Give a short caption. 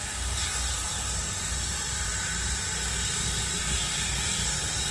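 Norfolk and Western No. 475, a 4-8-0 steam locomotive, standing with steam hissing steadily over a low rumble.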